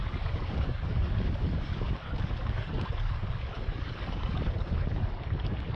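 Wind buffeting the microphone over water rushing and splashing along the hull of a small sailboat under way.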